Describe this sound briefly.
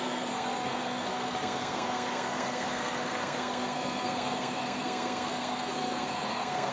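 Asphalt paver finisher running steadily: a constant engine and machinery drone with a steady whining tone.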